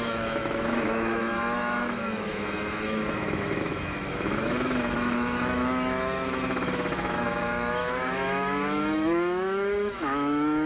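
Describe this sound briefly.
Kawasaki Ninja motorcycle with an aftermarket Aitech exhaust being ridden hard.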